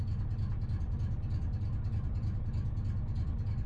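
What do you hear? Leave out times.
VW Polo slalom car's engine running steadily while the car stands still, heard from inside the cabin.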